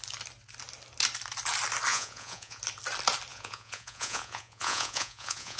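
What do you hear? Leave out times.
Paper wrappers being torn and crumpled off decks of game cards.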